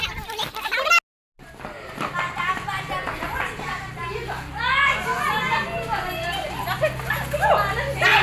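Children's voices chattering and calling out in a group, over a steady low hum. The sound drops out briefly about a second in.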